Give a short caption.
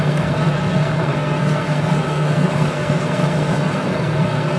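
Peppers, onions and tomato sauce sizzling in a frying pan, with a spatula stirring and clicking against the pan now and then.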